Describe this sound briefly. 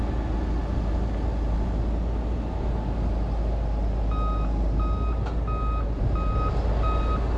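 Heavy four-wheel-drive tractor diesel engines running under load while pushing and packing corn silage.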